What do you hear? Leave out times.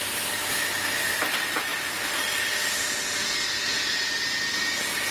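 Bonnell spring assembly machine running, a steady, dense mechanical noise with a few faint thin whines and light clicks over it.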